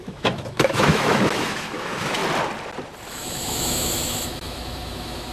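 A scuba diver splashing into the sea about a second in, a rush of water lasting a couple of seconds, then a short burst of hissing bubbles and a steady low underwater rumble.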